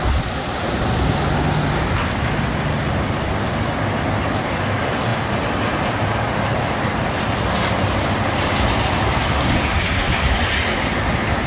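Strong gusty wind with rain: a steady rushing through the trees, with gusts buffeting the microphone as low rumble, swelling a little near the end.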